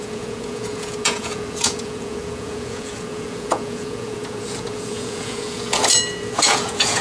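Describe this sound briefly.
Sparse plastic clicks and taps from handling an opened Philips under-cabinet CD player, its front-panel buttons and CD mechanism.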